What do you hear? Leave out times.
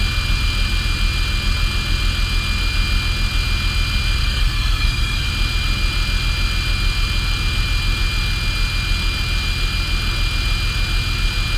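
Car engine idling during cold-start warm-up with its electric secondary air injection pump running, a steady whir with a high-pitched tone over the low idle. The pump is blowing air into the exhaust ports to help the catalytic converter light off.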